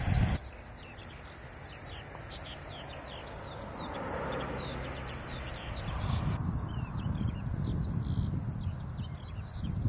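Small birds chirping and singing, many short sliding notes over and over, over a low outdoor rumble that grows louder in the second half.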